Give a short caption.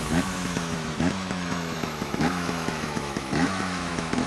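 A GasGas TXT Pro Racing 125 trials bike's single-cylinder two-stroke engine running, with its revs rising briefly and falling back several times as the throttle is blipped.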